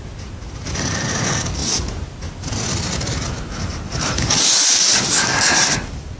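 A drawing tool scratching on paper in uneven strokes, with a louder, longer stretch about four and a half seconds in.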